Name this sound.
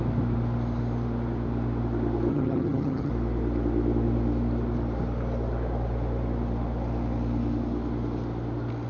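engine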